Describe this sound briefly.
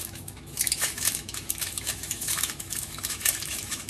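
Aluminium foil crinkling as it is folded up by hand into walls around the edges of a metal sheet pan: an irregular run of small crackles.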